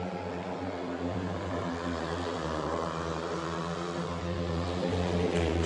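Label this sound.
motorcycle engine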